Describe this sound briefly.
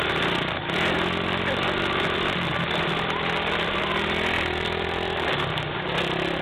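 Motor vehicle engine running hard, its pitch rising and falling as the throttle changes.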